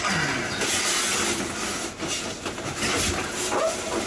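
Cardboard and packing material being handled as a statue box is opened: irregular rustling and scraping with a few light knocks.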